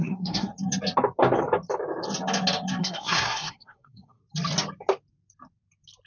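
Kitchen tap running into a bowl while peeled carrots and potatoes are washed by hand, the water sloshing. It stops about four seconds in, followed by one short splash and a few small knocks.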